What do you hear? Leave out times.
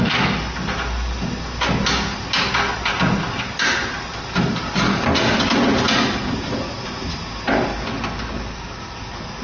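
Steel brackets, bolts and a spanner clanking and knocking against aluminium chassis panels as a pedal-box and steering-column bracket assembly is fitted and bolted together by hand.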